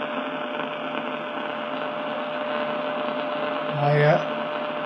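Grundig 2147 valve radio's loudspeaker putting out a steady hiss with a faint steady tone under it: the strong test signal almost fully suppressed by the AM IF trap coil set to its minimum. A short voice-like sound cuts in briefly about four seconds in.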